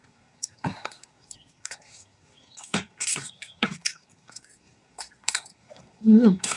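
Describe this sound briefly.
Metal spoon and fork clinking and scraping on a plate, with chewing of fried instant noodles and rice between the clicks.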